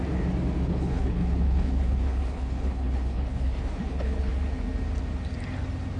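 Steady low rumble in a parked car's cabin from the car's engine idling, with a faint click about four seconds in.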